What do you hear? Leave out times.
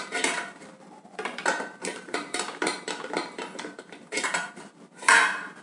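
Pliers and sheet-metal fan blades clinking against the metal hub of an exhaust fan as the blades are worked loose: irregular sharp metallic clicks, knocks and scrapes.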